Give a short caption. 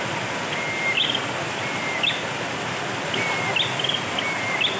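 Steady rush of a shallow stream flowing over rocks.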